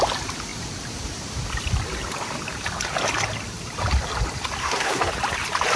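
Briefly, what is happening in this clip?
Water sloshing and splashing in several irregular bursts.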